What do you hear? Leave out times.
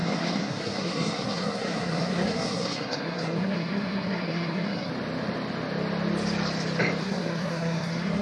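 Small engine of a motorised pesticide spray pump running steadily, a constant hum.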